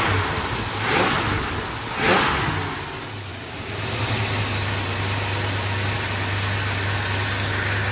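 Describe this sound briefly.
Freshly rebuilt Chrysler 440 big-block V8 running.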